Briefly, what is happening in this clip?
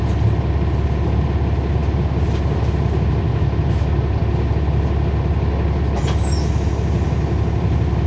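A NABI transit bus's Cummins ISL9 diesel engine running steadily at an even speed, heard from inside the bus, with a low drone and no revving.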